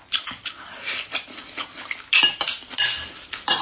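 Cutlery clinking and scraping against a ceramic plate, a cluster of sharp ringing clinks in the second half, after a few softer clicks.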